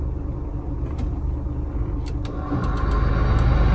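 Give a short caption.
Car engine idling, heard inside the cabin as a steady low hum, with a few faint clicks.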